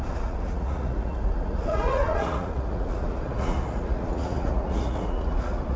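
Motorcycle engine running at low speed, a steady low rumble with road and traffic noise. A brief pitched sound comes about one and a half seconds in.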